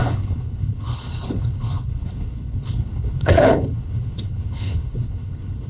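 A man puffing on a tobacco pipe: soft breaths and small lip-smacking clicks, with one louder breath about three and a half seconds in, over a low steady hum.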